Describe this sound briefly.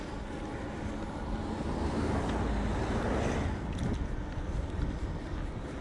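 Wind rushing over an action camera's microphone and tyre noise from an electric bike riding along a road, with a faint steady hum.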